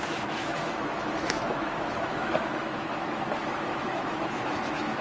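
A felt duster wiping a chalkboard, then chalk tapping and scraping on the board as a word is written, with a few faint ticks, over a steady background noise.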